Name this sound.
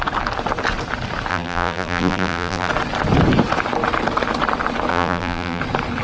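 bike tyres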